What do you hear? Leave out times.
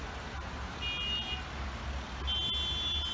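Heavy road traffic of cars, trucks, buses, motorcycles and auto-rickshaws, a steady low rumble of engines. Vehicle horns honk over it.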